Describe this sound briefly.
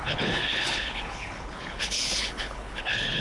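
A person breathing hard, with repeated breaths, while walking, over a steady low rumble.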